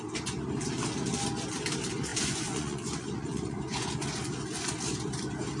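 A steady low machine hum, like an engine idling, runs throughout. Faint rustling of plastic sachet strips being handled and hung up sits on top of it.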